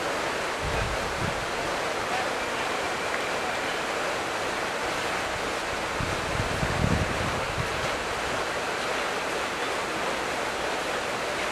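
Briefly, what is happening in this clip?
Steady hiss of open-air noise.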